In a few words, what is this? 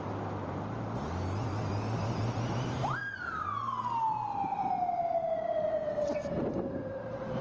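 siren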